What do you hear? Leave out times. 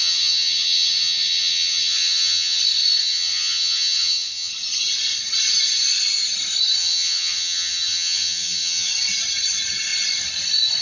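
Freight train's covered hopper cars rolling past with their wheels squealing.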